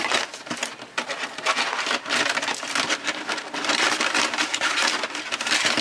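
Thin plastic gallon milk jug crackling and crinkling under the hands as a string of holiday mini lights is pushed into it through a hole, a dense run of irregular crackles and clicks.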